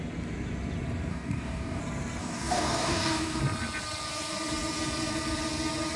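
DJI Mini 2 drone's propellers whining as it hovers close by: a steady pitched buzz that starts about two and a half seconds in, dipping briefly in pitch as it comes in. Before that there is only a low rumble.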